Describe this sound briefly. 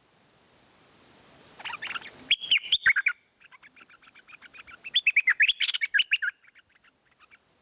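A caged songbird.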